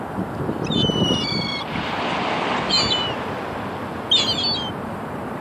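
Gulls calling: about five bouts of high, harsh calls scattered through, the longest just after half a second in, over a steady rushing background.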